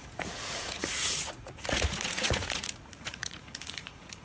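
Plastic wrapping crinkling and cardboard box rustling as a plastic-wrapped exhaust pipe is handled and lifted out of its box, with two dull knocks around the middle, then fainter scattered ticks.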